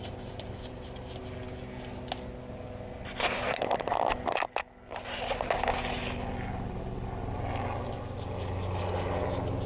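Rusty wire condenser fan grille, with the fan motor attached, being handled and shifted against the condenser housing: a burst of scraping and rattling a few seconds long about halfway through, over a steady low hum.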